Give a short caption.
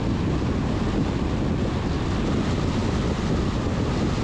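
Steady noise of a car driving at a constant pace: continuous road, engine and wind noise with no letup, mostly low-pitched, with a faint steady whine above it.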